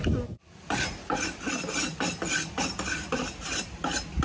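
Rhythmic rasping scrapes, about four to five strokes a second, starting about a second in after a brief drop to silence.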